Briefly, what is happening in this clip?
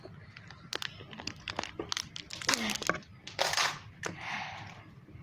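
Plastic wrapping of a small toy-surprise candy egg crinkling and tearing, with sharp clicks and crackles, as it is worked open by hand. It is hard to open.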